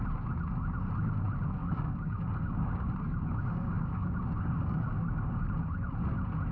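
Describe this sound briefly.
Can-Am Maverick X3's turbocharged three-cylinder engine running hard, its pitch stepping up and down with the throttle, with a steady high whine over it.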